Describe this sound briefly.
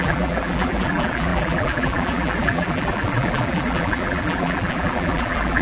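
Steady low machine hum with faint, irregular ticking over it.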